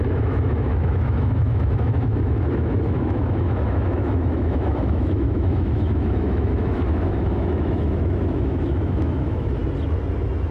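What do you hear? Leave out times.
Twin-engine widebody jet airliner's turbofans spooling up to takeoff power.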